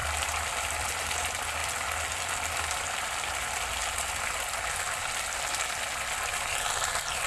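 Chili and palm-sugar sauce bubbling and sizzling in a wok: a steady crackle of many small pops. A low hum underneath stops about three seconds in.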